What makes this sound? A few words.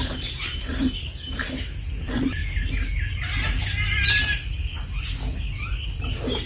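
hand milking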